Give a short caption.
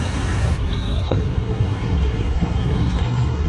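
Outdoor ambience.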